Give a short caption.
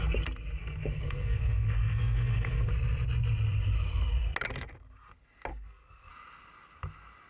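Traxxas Stampede 2WD electric RC monster truck driving on asphalt, heard from a camera mounted on it: a motor whine rising and falling with the throttle over a heavy low rumble, with frequent clicks and knocks from the chassis.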